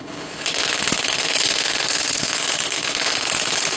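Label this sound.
electrostatic discharge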